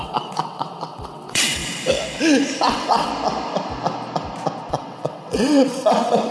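A man laughing in embarrassment in short bursts, partly muffled behind his hands, with a few rising-and-falling voiced whoops. A steady light beat of clicks runs underneath.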